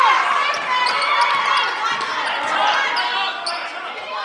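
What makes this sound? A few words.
basketball game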